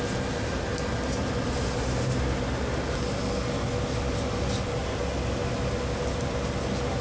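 Steady low background hum with a faint steady tone running through it, and a few faint ticks as a boning knife works along the rib bones of a prime rib.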